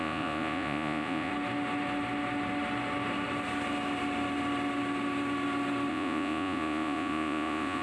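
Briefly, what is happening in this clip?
Chilli-grinding plant machinery running loudly and steadily, with a machine whine made of several steady tones.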